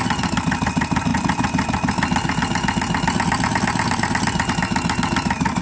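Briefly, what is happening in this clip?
The Wobble Dog 9003i hot-dog wobbling machine running, its crank disc and connecting arm swinging a clamped sausage back and forth with a fast, steady mechanical rattle and a faint whine.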